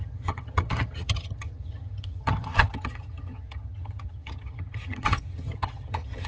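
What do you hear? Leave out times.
Plastic interior trim of a car's center console clicking, knocking and rattling as it is handled and pried loose around the gear shifter, with scattered sharp clicks.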